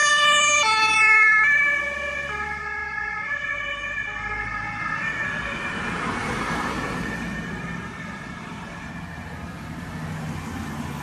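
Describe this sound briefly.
German two-tone emergency-vehicle sirens (Martinshorn) on Red Cross vehicles, stepping back and forth between two pitches.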